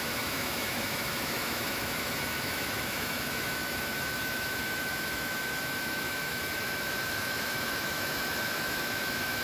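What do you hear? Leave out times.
Rolls-Royce/Snecma Olympus 593 turbojet running steadily on a ground test rig.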